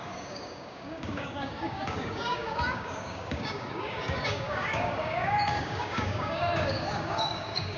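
Basketball being dribbled on a hardwood gym floor, with repeated bounces, amid spectators' and players' voices in a large indoor hall.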